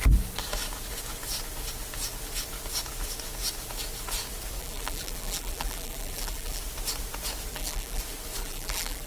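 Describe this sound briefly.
Stack of football trading cards being flipped through by hand, the card edges giving faint, repeated ticks and slides over a low steady hum.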